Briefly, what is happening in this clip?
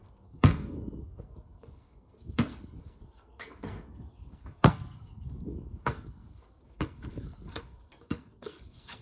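Basketball bouncing on a concrete driveway and hitting a hoop.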